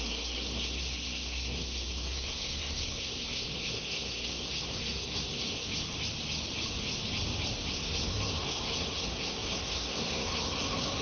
Dongyan, Sanxia Dist., New Taipei City - Cicada sound
Cicada, traffic sound, Zoom H2n MS+XY